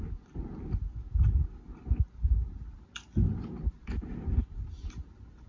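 Close-miked chewing of seafood-boil food in irregular bursts, with a few sharp mouth clicks about three and four seconds in.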